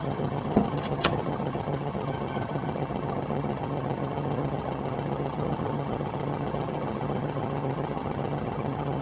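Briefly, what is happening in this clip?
Air-cooled flat-four engine of a VW Beetle idling steadily.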